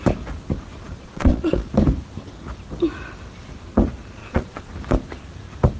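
A football being kicked and touched around: about nine sharp thuds at uneven intervals, the loudest about a second in.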